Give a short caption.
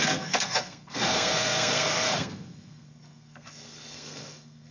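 Industrial sewing machine with a tape-binding folder stitching the edge of a quilted mattress panel, running at speed in long steady runs broken by short stop-start bursts.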